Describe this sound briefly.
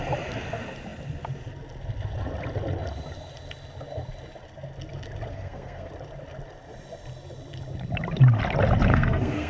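A scuba diver breathing through a regulator underwater.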